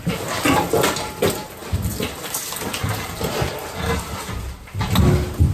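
Scattered knocks and scrapes of metal as old steam boiler sections are handled and pulled apart, with one heavy thump about five seconds in.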